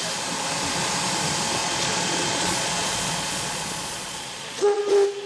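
Steam locomotive of the two-foot-gauge Wiscasset, Waterville & Farmington, all original equipment, hissing steam steadily, with a brief single-pitched whistle toot about four and a half seconds in.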